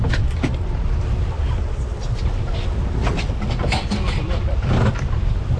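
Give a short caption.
Steady low rumble of wind and sea around a small boat.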